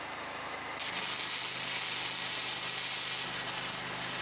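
Unimig Viper MIG welder arc: it strikes about a second in and crackles and sizzles steadily as a bead is laid on steel, then stops abruptly, over a steady machine hum.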